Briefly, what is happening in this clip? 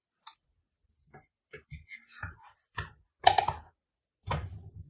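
Wooden spatula scraping and knocking against a nonstick frying pan while a pancake is lifted, flipped and pressed down: a series of short clicks and scrapes.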